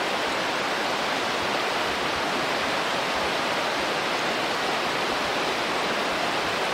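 Steady, even rush of flowing river water from the Oulanka river.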